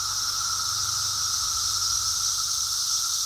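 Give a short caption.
Chorus of Brood X periodical cicadas.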